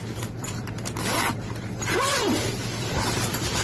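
Zipper on a nylon backpack pocket being pulled open, in two rasping pulls about a second and a half and two seconds in, the second one longer.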